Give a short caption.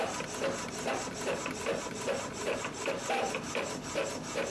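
Epson EcoTank ET-2400 inkjet printer printing a page.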